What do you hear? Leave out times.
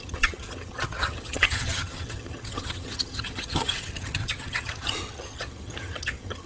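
A person eating by hand: biting and chewing puri and mutton curry, with irregular crunches and wet mouth smacks.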